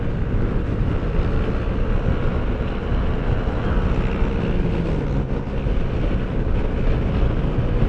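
Yamaha Aerox V2 155 scooter cruising at about 80 km/h, its single-cylinder engine and tyres droning steadily under a heavy rush of wind on the camera's microphone.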